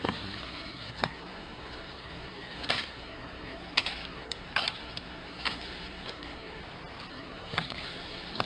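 Irregular sharp snaps and crackles of twigs and dry leaf litter being handled and trodden on in undergrowth, about ten scattered through, over a faint steady hiss.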